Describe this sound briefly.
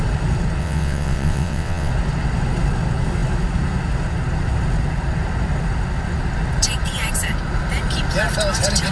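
Steady low road and engine rumble inside a car's cabin at freeway speed.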